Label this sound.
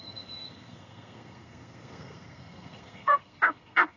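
turkey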